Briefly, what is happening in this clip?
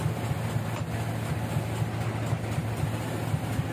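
Log band sawmill machinery running steadily with a loud, even mechanical hum.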